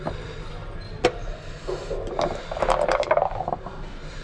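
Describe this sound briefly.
Backgammon checkers clicking against the board.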